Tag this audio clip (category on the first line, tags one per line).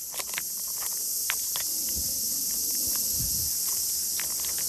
Soundscapes > Other
forest
summer